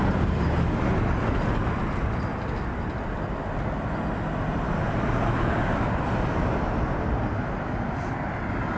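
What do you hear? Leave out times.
Road traffic passing close by: cars and heavy trucks driving past with engine rumble and tyre noise, swelling and fading in several long pass-bys.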